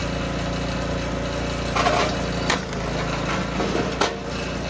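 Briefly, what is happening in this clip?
DR K28 Pro log splitter's small gas engine running steadily.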